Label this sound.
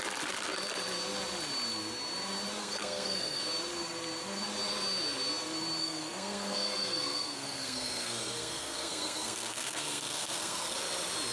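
vacuum cleaner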